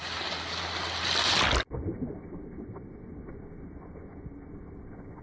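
Shallow ocean surf washing over a reef, recorded with the camera at and under the water's surface. A rush of water and wind noise with a low hum swells to a loud surge about one and a half seconds in and cuts off sharply. It is followed by muffled underwater sloshing with a low rumble and faint ticks.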